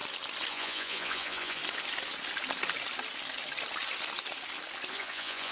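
Hot oil sizzling and crackling steadily around whole fish deep-frying in a wok over a wood fire.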